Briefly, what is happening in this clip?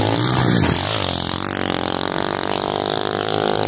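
Dirt bike engine revving up and down as it rides the track.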